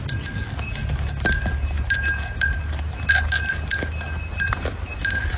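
Bell worn by a walking cow, clanking irregularly in uneven clusters of strikes as the cow moves, over a steady low rumble.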